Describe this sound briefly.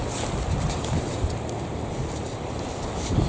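Wind buffeting the camcorder's microphone.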